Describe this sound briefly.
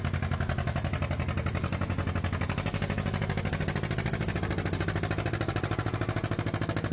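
John Deere two-cylinder tractor engine working hard under load as it pulls a weight-transfer sled, its exhaust popping in a rapid, steady beat.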